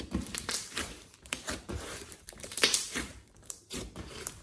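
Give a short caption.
Orange glossy slime with clay mixed in, squeezed, folded and pressed by hand, giving wet squishing and crackling sounds. They come in irregular bursts with short pauses between.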